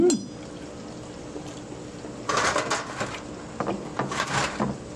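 Dishes and cutlery clattering in a short cluster of sharp strikes about halfway through, with a few more clicks after it, over a steady low hum. A brief rising-and-falling vocal sound comes right at the start.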